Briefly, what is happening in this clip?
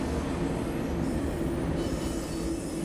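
KiwiRail diesel locomotive passing at the head of a coal train.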